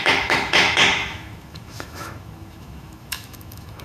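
Light hammer taps on masking tape laid over the edge of a cast-iron small-block Chevy engine block, cutting the tape to a clean line along the edge. The taps come about four a second and stop after about a second, with one faint tap later.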